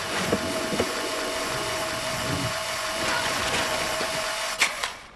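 Instant camera's motor whirring steadily as it ejects a print, a buzzing whir with a steady hum in it that stops with a click about five seconds in.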